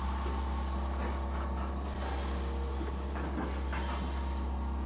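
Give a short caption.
Hitachi EX120 long-arm excavator's diesel engine running steadily as the machine digs, with scattered knocks and clanks from the arm and bucket working in the ditch.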